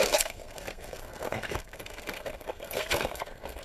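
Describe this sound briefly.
Handling noise from two Louis Vuitton coated-canvas pouches: quick, irregular clicks and rustles as the Mini Pochette, on its gold chain, is slid into the open zippered Pochette Accessoires.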